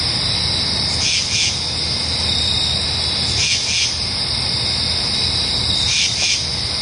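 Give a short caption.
Night insect chorus: a steady high cricket trill.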